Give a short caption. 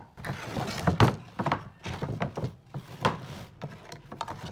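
Claw hammer driving nails into wooden boards.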